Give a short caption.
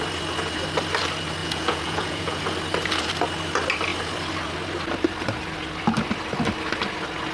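A metal ladle scooping soup in a large steaming stockpot, with occasional sharp clinks of metal on the pot. Under it runs a steady mechanical hum.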